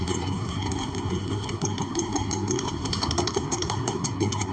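Metal utensil stirring a drink in a stemmed glass: quick light clinks of metal against glass, thickest in the second half, over a steady background hum.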